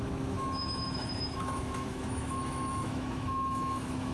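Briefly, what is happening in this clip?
Concrete mixer truck reversing.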